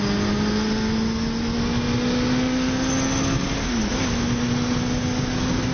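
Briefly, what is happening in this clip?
Honda CBR1000RR's inline-four engine heard from the rider's seat.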